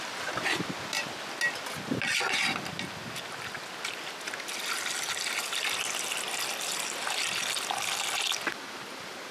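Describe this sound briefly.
A long metal ladle stirring wet goat intestine pieces in gravy in a large aluminium pot, the liquid sloshing and the ladle knocking sharply against the pot a dozen or so times.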